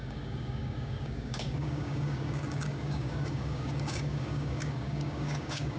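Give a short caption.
Cafe work sounds: a steady low hum of counter equipment.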